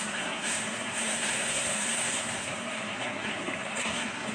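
A steady faint hum and hiss of background noise, with one light click about four seconds in from the socket wrench and holder tool on the scooter's CVT drive-pulley nut as it is slowly tightened.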